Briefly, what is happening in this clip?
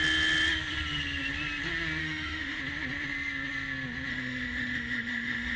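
Radical SR3 race car engine at high revs under full throttle, heard from the cockpit with wind rushing past.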